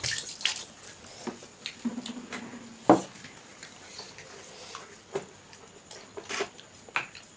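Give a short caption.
Eating by hand from steel plates: scattered clicks and clinks of fingers and food against the plates.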